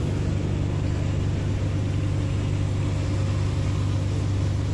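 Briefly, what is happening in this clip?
Steady low hum of a stationary ŁKA electric multiple unit's auxiliary equipment at the platform, with an even hiss over it.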